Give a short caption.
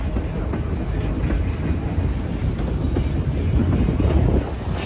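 Passenger train cars rolling along the track: a steady rumble with the irregular clatter of wheels over the rails, heard from the open side of a moving carriage.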